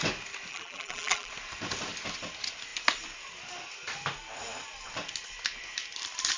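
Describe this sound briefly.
Trading-card pack being opened and its cards handled.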